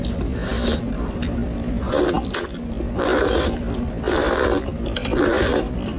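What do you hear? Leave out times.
A person eating noodles close to the microphone.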